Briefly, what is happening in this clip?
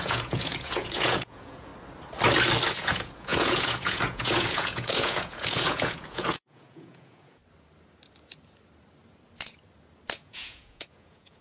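Hands squeezing and pressing a clear, bubble-filled green slime, making loud wet squelching with dense runs of small pops, in bursts with two short lulls.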